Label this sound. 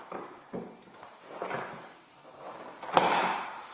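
breathing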